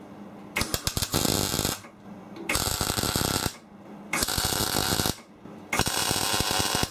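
MIG welding arc crackling on steel from a Clarke 160EN welder with an MB25 Euro torch, in five short runs of about a second each with brief pauses between. The first run, just over half a second in, starts raggedly before settling.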